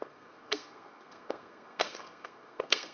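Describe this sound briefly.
Dry dead conifer branches and twigs being snapped by hand: about a dozen sharp, irregular cracks.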